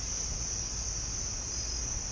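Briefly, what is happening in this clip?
Insects chirping in a steady evening chorus, a continuous high-pitched trill over a low rumble.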